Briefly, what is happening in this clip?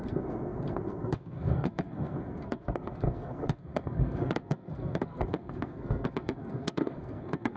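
Aerial fireworks display.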